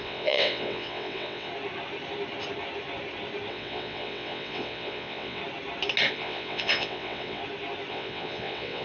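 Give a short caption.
Glass dip pen writing on paper under a steady faint room hum and hiss.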